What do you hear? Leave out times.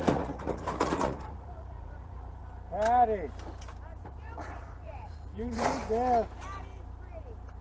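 Indistinct voices over a steady low engine rumble, with several clatters of scrap being moved about.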